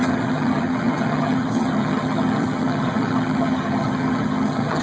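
Steady low machine hum at one constant pitch, with a few faint clicks.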